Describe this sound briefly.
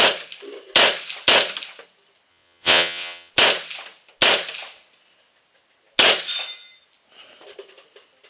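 Rifle fired close to the microphone in a string of about twenty single shots.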